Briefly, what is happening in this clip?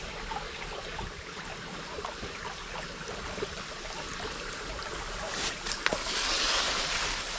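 Shallow forest stream flowing steadily, an even wash of running water.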